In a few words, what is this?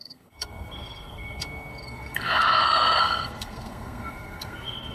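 clock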